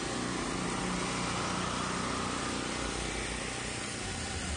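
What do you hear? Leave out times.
A small motor running steadily: a loud, constant low hum with a hiss over it.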